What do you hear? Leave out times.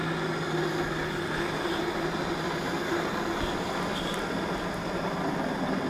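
Jet ski engine running steadily under load as it pumps water through the hose to a flyboard.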